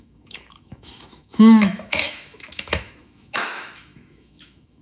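A man chewing a mouthful of dumpling, with one loud hummed 'mmm' of enjoyment, rising and falling in pitch, about one and a half seconds in. Soft clicks and a short noisy rush follow.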